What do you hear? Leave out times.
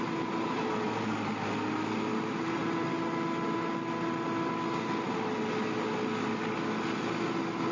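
Tractor engine driving a Celmak stationary silage chopper, running steadily with the hum of the spinning cutter.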